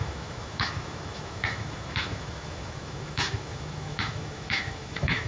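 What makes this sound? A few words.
clicks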